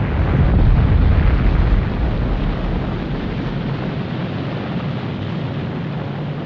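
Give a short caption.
Atomic bomb explosion.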